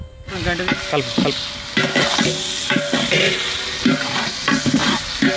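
Sliced onions and green chillies sizzling in hot oil in a large aluminium pot, stirred with a long metal ladle that scrapes and squeaks against the pot's sides and bottom. The frying starts about half a second in and then runs on with repeated scraping strokes.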